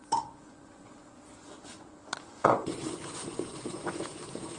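A sharp metallic clink as an egg is lowered into a stainless steel saucepan. From about two and a half seconds in, water boils hard in the pan to hard-boil the egg, a steady bubbling full of small pops.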